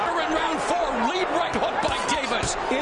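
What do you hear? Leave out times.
Ringside sound of a boxing bout: several voices shouting over one another, with frequent sharp smacks of punches landing on gloves and bodies.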